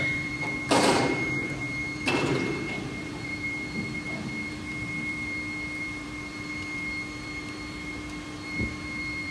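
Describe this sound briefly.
Foundry machinery humming steadily with a constant high whine while molten metal is poured from a ladle into shell molds.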